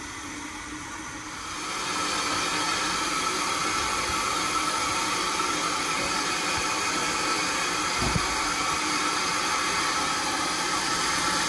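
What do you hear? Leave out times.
Steam locomotive at a standstill, hissing steam steadily.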